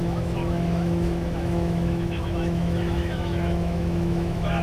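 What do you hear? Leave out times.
Twin piston engines and propellers of a skydiving plane running at high power for takeoff, a loud, steady drone heard from inside the cabin.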